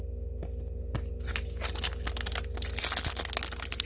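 A trading-card pack's wrapper being crinkled and torn open by hand. The rustling starts about one and a half seconds in and gets busier toward the end, over a faint steady hum.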